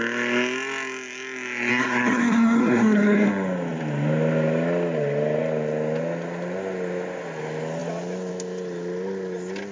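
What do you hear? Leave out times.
Off-road 4x4 engine under load on a muddy hill climb.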